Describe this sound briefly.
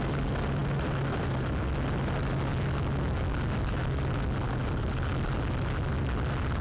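Yuneec Q500+ quadcopter's electric motors and propellers running in flight: a steady, very loud low hum under a heavy hiss.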